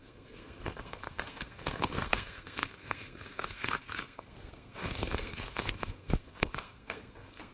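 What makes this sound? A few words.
rustling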